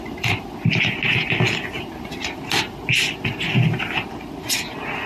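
Tarot cards being picked up and gathered off a cloth-covered table by hand: a string of light taps and short scrapes as the card edges hit and slide.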